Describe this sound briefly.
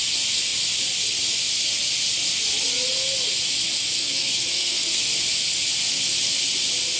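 A steady high-pitched hiss runs on without a break.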